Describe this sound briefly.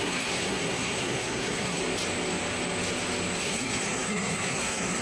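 Wire-making machinery running steadily: an even mechanical hum with a faint high whine and a few light ticks, as the pulley capstan draws twin-core aluminium wire through.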